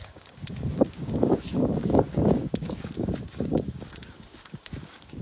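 Footsteps of a person walking on a packed-snow road, in a steady walking rhythm.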